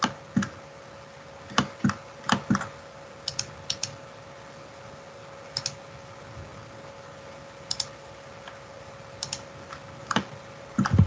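Irregular clicks of a computer mouse and keyboard, many coming in quick pairs, as lines are picked one after another in a drawing program. A faint steady tone hums underneath.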